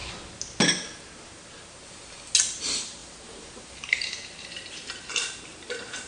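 Knocks and glassy clinks of a glass jar and dishes being handled on a table. The loudest is a sharp knock about half a second in, followed by a run of ringing clinks around three and a half to five and a half seconds in as the jar of drink is picked up.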